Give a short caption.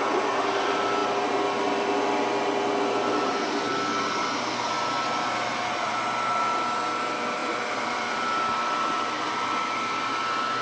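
Robot vacuum cleaner running, a steady motor hum with a steady whine.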